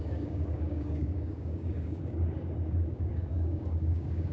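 Tour boat's engine running with a steady low drone, a fainter steady tone above it, and a rush of wind and water.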